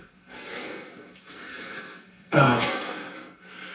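A man breathing hard, a series of long, heavy breaths from the exertion of squats, with a louder pained 'ow' about two and a half seconds in.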